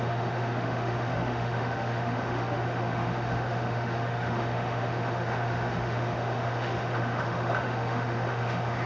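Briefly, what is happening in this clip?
Diesel railcar's engine running with a steady low drone, heard from the driver's cab.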